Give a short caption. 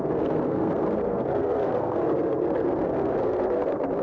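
Twin jet engines of a Martin B-57 Canberra bomber building up after a smoky start.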